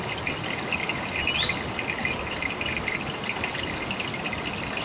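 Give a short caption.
Shallow stream trickling and babbling over its bed, heard faintly as a steady crackling rush.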